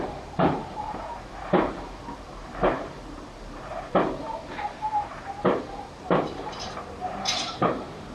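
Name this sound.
fireworks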